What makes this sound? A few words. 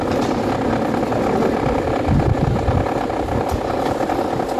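machine hum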